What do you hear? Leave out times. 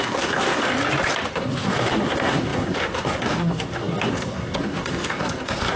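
Stiga Play Off rod table hockey game in play: the rods are pushed, pulled and spun, with rapid clattering and clicking of the plastic players, puck and rods against the rink.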